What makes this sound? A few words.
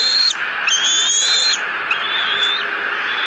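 eaglet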